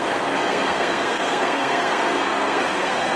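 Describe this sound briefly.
Freight train of covered hopper cars rolling past, a steady noise of steel wheels on rail without distinct clacks.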